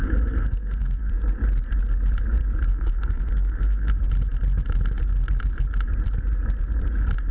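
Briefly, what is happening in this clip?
Loud, steady wind rumble on the microphone of a camera riding on a mountain bike, with the tyres rolling over a dirt track.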